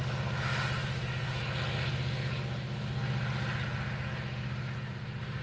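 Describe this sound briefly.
Freight train's diesel locomotive running with a steady low engine drone and wheel-on-rail noise, fading gradually as the train moves away.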